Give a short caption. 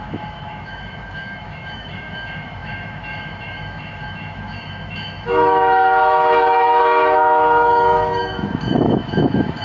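CN diesel freight locomotive's air horn blowing long, long, short.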